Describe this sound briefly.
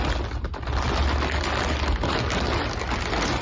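Plastic mailer bag crinkling and rustling in irregular crackles as it is pulled open by hand.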